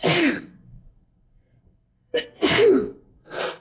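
A woman sneezing twice, about two and a half seconds apart, with a short breathy burst right after the second sneeze.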